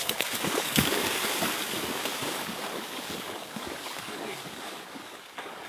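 Rushing river water, loud and steady, with a knock about half a second in, after which the rush slowly fades.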